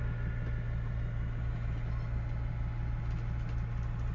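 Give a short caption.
Electric drop-down bunk bed lowering from a camper van's ceiling.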